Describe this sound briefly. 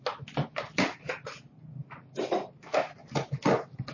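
Hockey card pack wrappers crackling and crinkling as packs are torn open and handled.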